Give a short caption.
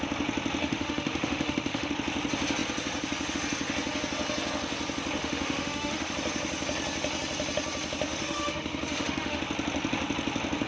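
Homemade engine-driven circular saw running steadily while sengon wood is fed through it.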